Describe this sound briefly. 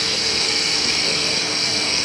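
Bubble film making machine running steadily, a constant hiss over a steady low hum, as bubble wrap film feeds over the rollers and winds onto the roll.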